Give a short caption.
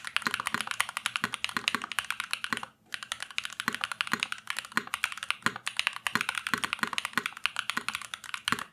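Fast, continuous typing on a custom mechanical keyboard: an SBL with an aluminium plate, stock SWK Mocha switches, CRP keycaps, TX stabilisers and no foam.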